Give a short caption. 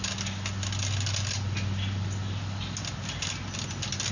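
Paintbrush working paint onto a wooden cutout: irregular light scratchy clicks of the bristles and handle on the wood, over a steady low hum.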